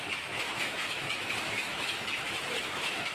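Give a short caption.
Jacquard power looms running: a loud, steady, fast mechanical clatter.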